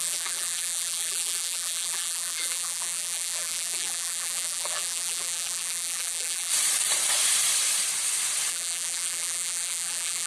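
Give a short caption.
Onions and spaghetti sizzling in a nonstick frying pan while a spoon stirs and scrapes, with light clicks of the utensil on the pan.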